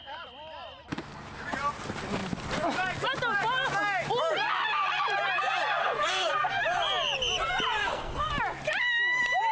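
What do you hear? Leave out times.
Several people talking and calling out over one another, with no single clear voice.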